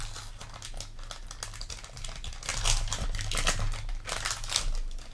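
A foil trading-card booster pack wrapper being torn open and crinkled by hand, with irregular crackling rustles that are busiest in the second half.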